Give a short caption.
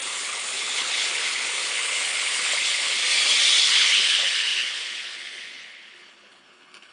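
Steam iron hissing as it steams a pressed collar seam.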